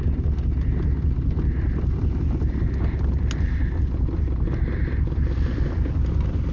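Small fishing boat under way while trolling: a steady low rumble with wind buffeting the microphone.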